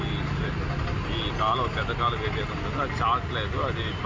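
A man speaking Telugu over a steady low rumble of street traffic.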